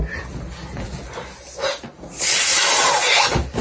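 About a second of hissing rush, past the middle: air escaping from the neck of a blown-up rubber balloon as it is pinched and handled.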